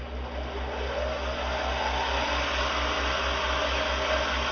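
Benchtop milling machine's spindle motor starting up in reverse and winding up over about two seconds, a rising whine that then holds steady. This is its break-in run at top speed, 2000 RPM.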